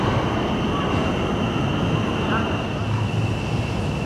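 Steady outdoor evening ambience: a constant high-pitched drone, typical of an evening insect chorus, over a low rumble of distant city traffic, with a faint short chirp about two and a half seconds in.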